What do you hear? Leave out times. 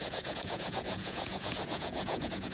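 Wax crayon scribbling on sketchbook paper.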